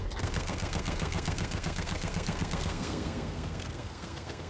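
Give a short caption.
A submarine's 3-inch deck gun fires one heavy shot.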